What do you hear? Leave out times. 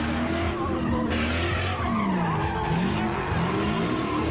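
Drift cars sliding with the tyres screeching and spinning, their engines revving hard, the pitch repeatedly dropping and climbing again as the drivers work the throttle through the slides.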